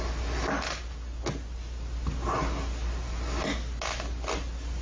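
Kitchen knife slicing down through a block of kinetic sand: soft crunching rustles as the blade sinks through the sand, and a handful of sharp clicks as the blade meets the surface beneath, under a steady low hum.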